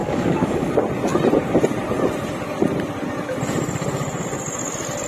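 Motorcycle engine running steadily as the bike rides along, with a dense low rumble.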